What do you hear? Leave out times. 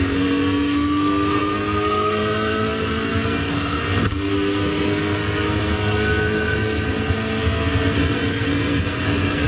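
KTM X-Bow GT4's turbocharged Audi 2.0-litre four-cylinder engine at full throttle, heard from inside the cockpit, its pitch climbing steadily.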